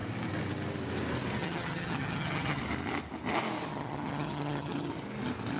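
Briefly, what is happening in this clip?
Race car engines running loudly and continuously, their pitch falling and rising several times as cars pass by.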